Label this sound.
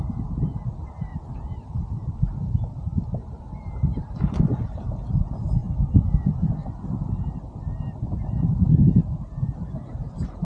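wind noise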